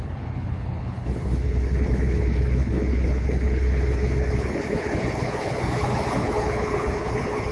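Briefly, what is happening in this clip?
City bus running close by in street traffic.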